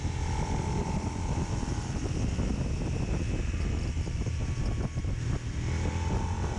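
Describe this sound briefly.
Motorcycle engine running hard at road speed, its pitch rising and falling as the throttle opens and closes through the gears, with wind rushing over the bike-mounted microphone.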